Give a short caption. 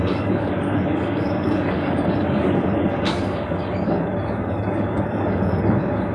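John Deere tractor's diesel engine running steadily while working its front loader, lowering the bucket and reversing away.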